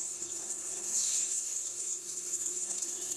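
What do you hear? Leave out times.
Hilsa fish pieces sizzling steadily in hot oil in a frying pan as they are laid in to fry, with a steady low hum underneath.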